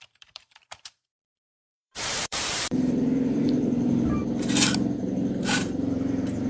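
Keyboard-typing clicks run quickly for about a second and a half, then stop. After a short pause comes a brief loud hiss, then a steady low hum broken by a few sharp mouse-button clicks.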